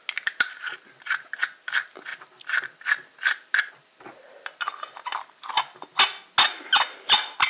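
Plastic clicking and ratcheting from a white plastic lamp holder being handled and screwed together around its wire. Irregular small clicks at first, then from about two-thirds of the way in a run of loud sharp clicks at about three a second.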